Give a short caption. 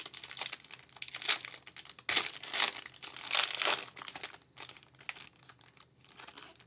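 A foil trading-card pack wrapper being handled and torn open by hand.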